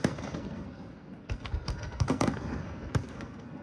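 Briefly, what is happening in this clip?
Fireworks display.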